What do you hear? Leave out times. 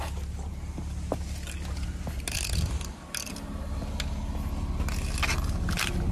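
Sharp clicks from a car's hood release being pulled.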